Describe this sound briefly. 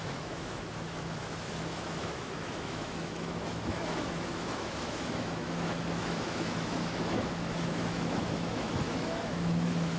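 Waves breaking and the hiss of hull spray, with wind on the microphone, over the steady low drone of a Sea Ray 540 Sundancer express cruiser's engines.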